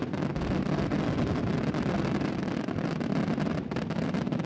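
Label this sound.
fireworks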